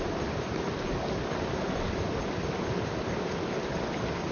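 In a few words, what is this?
stream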